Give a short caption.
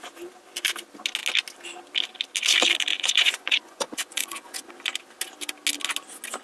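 Plastic Lego bricks clicking and clattering as they are handled and pressed together, an irregular run of small sharp clicks, some in quick clusters.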